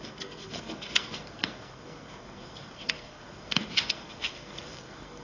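Fingers and fingernails working a small piece of fondant against a silicone mat: faint, irregular clicks and taps, the sharpest a little over half a second in and around three and a half seconds in.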